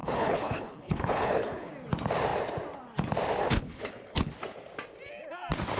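A string of seven gunshots at roughly one-second intervals from a cowboy action shooting run, each crack followed by a short ringing, echoing tail.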